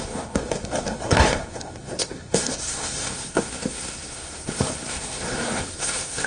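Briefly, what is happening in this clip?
Packing tape being pulled and torn off a parcel by hand, with the wrapping crinkling and rustling.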